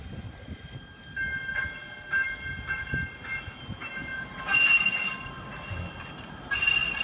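A light rail train rolls in on curved track, its steel wheels squealing against the rails. High thin squeals come and go, then two loud screeches, about two seconds apart, in the second half.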